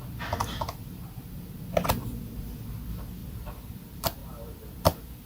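A few faint, irregularly spaced clicks of metal tweezers tapping against a small pot of red food-colouring gel as dabs of gel are picked out.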